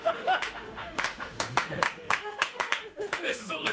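Audience laughing and clapping in response to a punchline. Laughter at first, then many irregular claps.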